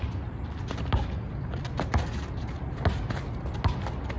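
A basketball being dribbled on a paved outdoor court: five sharp bounces, about one a second.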